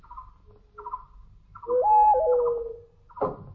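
A hollow, hooting call on the film's soundtrack, stepping up in pitch, holding, then falling back and trailing off, once about two seconds in. Short faint chirps repeat under it about once a second.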